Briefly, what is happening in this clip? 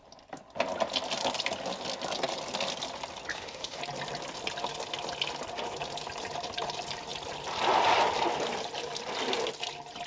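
Yellow engine coolant pouring out of a loosened lower hose on a John Deere 2038R compact tractor and splashing into a plastic tub.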